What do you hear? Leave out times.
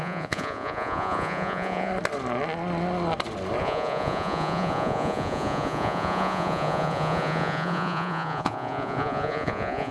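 Suzuki SX4 WRC rally car's turbocharged four-cylinder engine running hard, its pitch rising and falling with repeated revving and gear changes.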